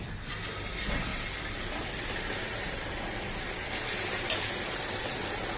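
Battered masala bondas (spiced potato balls in gram-flour batter) going into hot oil and sizzling steadily as they deep-fry, the sizzle starting about a third of half a second in.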